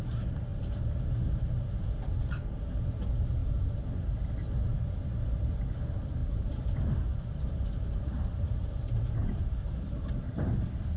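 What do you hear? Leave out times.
Amtrak Cascades passenger train running on the rails, heard from aboard: a steady low rumble with scattered irregular clicks and knocks from the wheels and car.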